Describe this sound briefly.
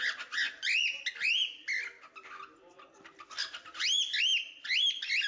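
Cockatiel singing.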